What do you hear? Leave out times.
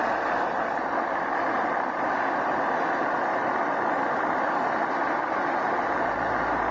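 Steady, loud roar of a forge with a shop-vacuum blower forcing air into it.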